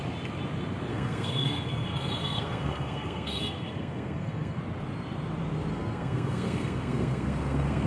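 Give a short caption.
Busy city road traffic: a steady noise of passing vehicles.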